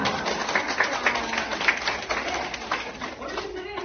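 A small seated audience clapping: a few seconds of scattered applause that thins out near the end.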